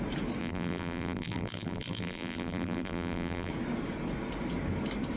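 Keys tapped on a computer keyboard: a quick run of keystrokes about one and a half seconds in, then a few scattered taps near the end.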